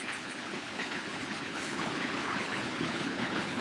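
Freight train rolling past close by: a steady rumble of railcars with wheels clicking over the rail joints.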